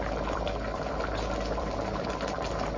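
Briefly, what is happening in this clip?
Pot of stew peas with pig tails bubbling steadily at a simmer.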